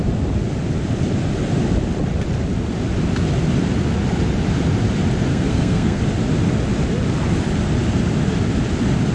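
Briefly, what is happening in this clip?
Fast river water rushing and churning through whitewater rapids over rocks, a loud, steady rush.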